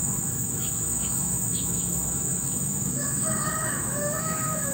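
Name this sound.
rooster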